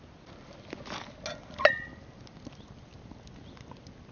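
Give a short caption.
A few light knocks.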